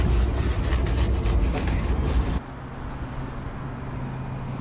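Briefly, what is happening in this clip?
Low rumbling noise with scattered clicks, typical of wind and handling on a handheld phone's microphone.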